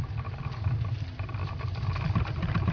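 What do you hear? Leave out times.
Wind buffeting the microphone over the rumble of a bicycle riding on brick paving.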